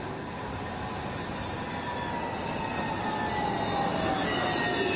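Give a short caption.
Milan street trams on rail.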